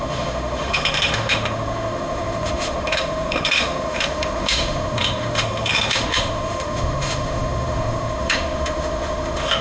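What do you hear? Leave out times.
Steel hand tools clinking and clanking in irregular sharp strikes as a lug wrench works the wheel nuts on a car wheel, over a steady background hum.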